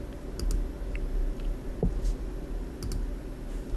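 A few faint, scattered clicks from a computer keyboard and mouse over a low steady hum.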